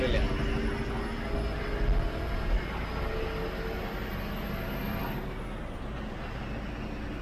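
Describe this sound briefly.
Ashok Leyland tourist coach's engine and road noise heard from the driver's cab while driving, a deep steady rumble as it runs through a road tunnel.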